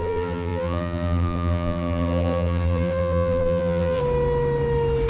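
Fire engine siren wailing: one tone that rises briefly about half a second in, then slowly falls in pitch, over the truck's low engine and road rumble.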